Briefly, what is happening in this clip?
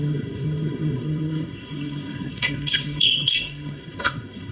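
Baby macaque giving short high squeaky calls that rise and fall in pitch.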